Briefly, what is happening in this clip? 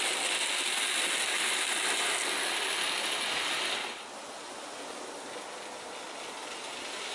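Bachmann 009 narrow gauge Mainline Hunslet model locomotive running on the layout, hauling small skip wagons loaded with real slate: a steady rattle of tiny wheels on the track and the wagons. It grows louder and fades away several times and breaks off abruptly a few times.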